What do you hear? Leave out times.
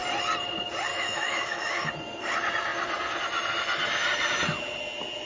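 Scale RC hydraulic Cat 374F excavator's hydraulic pump and valves running with a steady whine, working harder in three spells.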